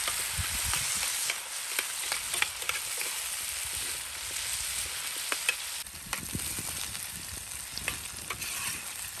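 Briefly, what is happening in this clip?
Potato sticks frying in hot oil in a large metal pan over a wood fire, sizzling steadily, with a metal spoon stirring and scraping them in short clicks.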